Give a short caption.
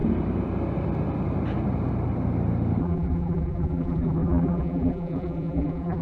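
Distant EMD SD40N diesel locomotive's 16-cylinder two-stroke engine rumbling as it hauls the train away.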